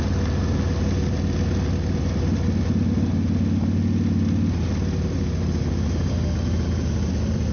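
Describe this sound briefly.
Car engine running steadily under way, with wind and road noise rushing over the open top.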